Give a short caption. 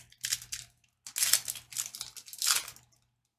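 Trading card pack wrapper being torn open and crinkled.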